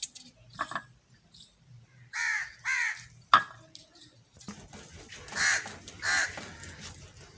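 A crow cawing in pairs: two caws about half a second apart, then two more about three seconds later, with a single sharp knock in between.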